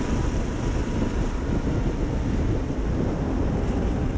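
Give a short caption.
Motorcycle riding at road speed: wind buffeting the bike-mounted camera's microphone over the steady drone of the motorcycle's engine.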